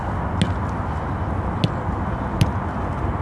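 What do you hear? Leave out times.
Footballs being kicked and juggled.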